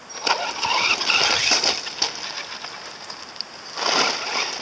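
Radio-controlled monster truck driving over loose gravel: a steady high motor whine, with bursts of crunching, scattering gravel from the tyres about half a second in and again around four seconds.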